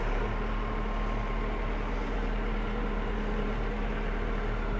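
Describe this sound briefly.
Farm tractor's diesel engine running steadily at low speed while it drives slowly and tows a folded flex-wing mower.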